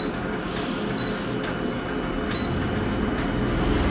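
Photocopier touchscreen control panel giving three short, high key-press beeps, a second or more apart, as its on-screen buttons are tapped, over a faint steady hum.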